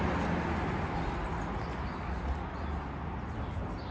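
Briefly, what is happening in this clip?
Street ambience.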